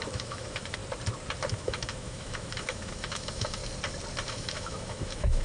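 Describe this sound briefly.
Muffled underwater ambience picked up through a camera housing.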